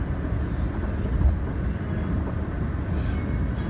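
Steady low road and engine rumble heard inside the cabin of a moving car, with a few faint brief rustles.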